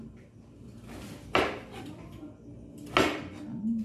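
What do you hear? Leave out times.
Kitchen knife striking a cutting board as pieces are sliced off.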